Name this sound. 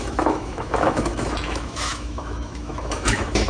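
handling noise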